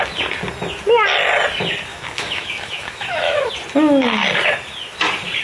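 Amazon parrot calling: a run of several separate squawks and gliding calls, mostly falling in pitch, some harsh and raspy.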